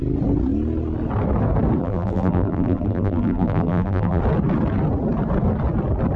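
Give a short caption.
Yamaha Ténéré 700 motorcycle's parallel-twin engine running under way, heavily mixed with wind buffeting the microphone.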